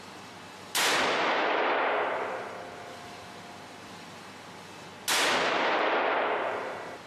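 Two shots from a Remington 700 ADL bolt-action rifle in .270, about four seconds apart, each a sudden loud crack with a long echoing tail from the indoor range.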